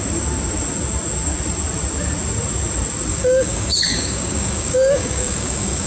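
Forest insects giving a steady, high-pitched drone, with two short calls about three and a half and five seconds in and a sharp high chirp at about four seconds, the loudest sound.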